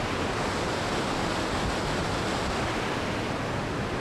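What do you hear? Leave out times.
Glacial meltwater stream rushing over rock: a loud, steady rush of water.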